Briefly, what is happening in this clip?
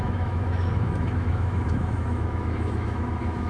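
Freight train rolling past with a pair of mid-train BNSF diesel locomotives working.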